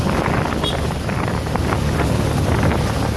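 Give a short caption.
Wind buffeting the microphone on a moving motorcycle, a steady deep rush with the bike's road and engine noise underneath.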